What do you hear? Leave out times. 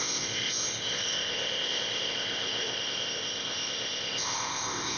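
Grizzly G1023SL 10-inch table saw switching on and running steadily.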